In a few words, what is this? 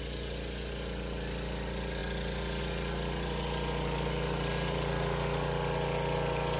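tractor engine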